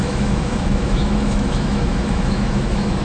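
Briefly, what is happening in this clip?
Steady low mechanical hum with a faint hiss, picked up by a falcon nest-ledge webcam's microphone.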